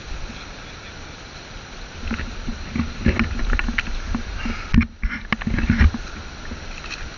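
Shallow river water splashing and gurgling over stones close to the microphone, surging unevenly, with one sharp click about four and a half seconds in.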